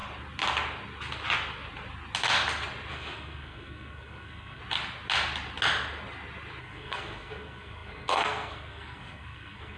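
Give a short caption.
Short scratchy rustles of thin wire and LED leads being pushed into and rubbed against a white foam sheet, about eight of them at uneven intervals, over a low steady hum.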